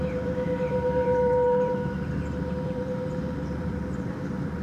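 Metal singing bowl ringing with one steady tone and a few fainter higher overtones, its loudness pulsing slowly. It drops in level about two seconds in and then rings on more faintly.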